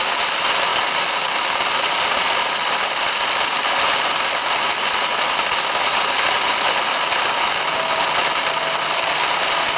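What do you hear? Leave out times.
Heavy rain drumming hard and steadily on a car's roof and windscreen, heard from inside the moving car over its engine and tyre noise.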